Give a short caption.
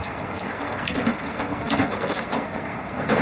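Rain pattering.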